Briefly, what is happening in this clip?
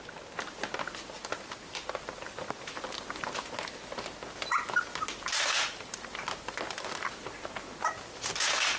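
20-day-old Pembroke Welsh Corgi puppies shuffling and scratching on a blanket, with light scattered clicks of claws and fabric.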